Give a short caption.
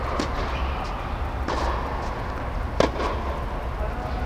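Tennis ball struck by rackets and bouncing on an indoor hard court during a rally.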